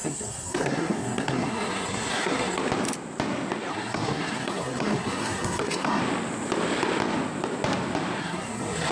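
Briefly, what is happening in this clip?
Aerial firework shells bursting in quick succession.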